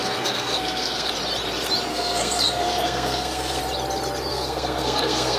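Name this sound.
birds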